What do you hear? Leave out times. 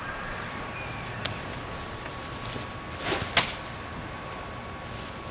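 A lacrosse shot.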